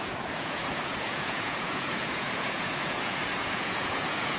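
Water rushing steadily as it spills over a low concrete weir into a stream pool.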